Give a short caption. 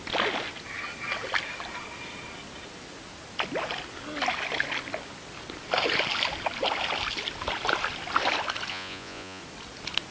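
Small hooked pike splashing and thrashing at the surface of shallow water as it is reeled in, in short, irregular bursts.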